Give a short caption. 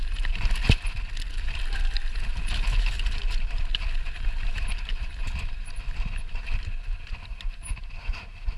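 Mountain bike rattling and clattering down a rocky trail, with frequent sharp knocks of tyres and frame striking stones over a constant low rumble of wind buffeting the microphone.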